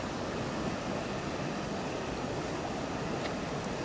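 Steady rushing of a fast-flowing, swollen river.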